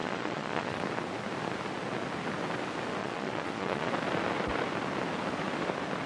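Steady hiss and faint crackle of an old optical film soundtrack, with a couple of faint clicks about half a second in and near the end.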